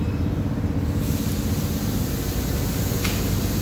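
Dual-action (DA) sander running steadily in the background as a low, continuous rumble, with a brighter hiss coming in about a second in.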